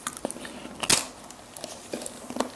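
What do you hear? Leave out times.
Close-miked eating of soft packaged snack cakes: bites and chewing, with many irregular sharp clicks and mouth sounds.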